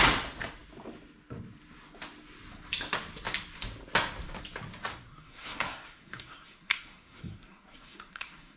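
Vinyl wrap film rustling and crackling as it is handled and pressed onto a car's side panel. A loud rustling swish comes in the first half-second, then irregular small clicks and crackles of the film.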